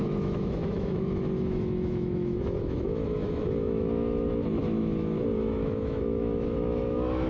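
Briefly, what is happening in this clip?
Sport motorcycle engine heard from the rider's seat while riding, its pitch rising and falling several times as the throttle opens and eases off, over a steady rush of wind on the microphone.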